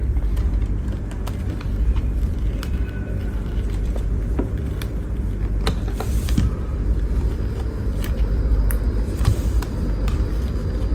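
Light, irregular clicks and scrapes of tools prying the glued, cracked screen away from a Google Pixel 6 Pro's frame, over a steady low hum.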